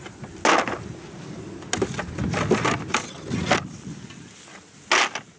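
Metal hive tool prying at and scraping wooden frames in a beehive box, with a sharp loud knock about half a second in, a run of shorter scrapes and knocks in the middle, and another sharp knock near the end.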